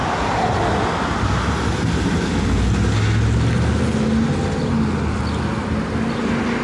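Small school bus engine pulling away from a stop, the engine note building and loudest about two and a half seconds in, then running on steadily as the bus drives off.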